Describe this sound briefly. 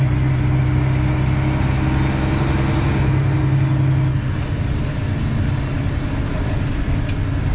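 Freightliner Classic semi truck's diesel engine running under load as the truck is driven, heard from inside the cab.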